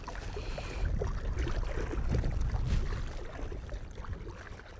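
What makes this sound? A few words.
wind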